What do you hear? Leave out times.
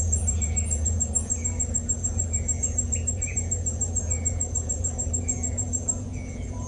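Outdoor wildlife ambience.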